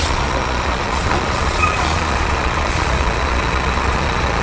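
Truck engine running steadily with a low rumble, under the even hiss of a high-pressure hose spraying water over the truck's load.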